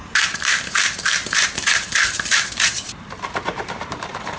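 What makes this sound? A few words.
kitchen knife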